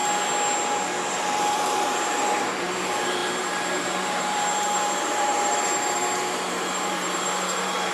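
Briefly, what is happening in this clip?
Shark Stratos corded stick vacuum running on carpet while it is pushed back and forth, a steady motor whine over rushing air.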